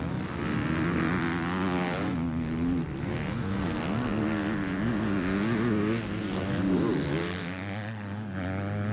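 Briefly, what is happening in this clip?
Several motocross dirt bikes' engines running on the track at once, their pitch rising and falling steadily as the riders work the throttle through the practice laps.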